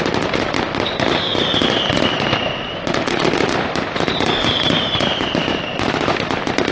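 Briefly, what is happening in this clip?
Aerial fireworks display: a dense, rapid crackling and popping of bursting shells and stars.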